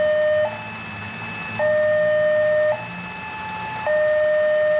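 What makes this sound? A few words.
level crossing alarm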